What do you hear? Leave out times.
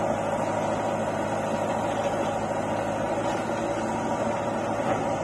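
Diesel engines of a JCB 3DX backhoe loader and a John Deere tractor running steadily side by side while the backhoe loads mud into the tractor's trolley.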